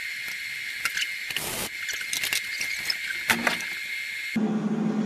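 Electric welding arc crackling and hissing in short tack welds on aluminum tube gussets, over a steady high buzz. About four seconds in it gives way abruptly to a steady low hum.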